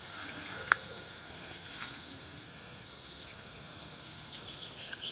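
Steady high-pitched buzzing of insects, with short chirps repeating over it; a single short click about half a second in.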